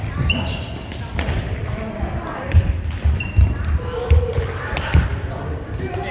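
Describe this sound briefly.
Badminton rally on a hardwood gym floor: rackets hitting the shuttlecock, sneakers squeaking briefly and feet thudding on the court, echoing in a large hall.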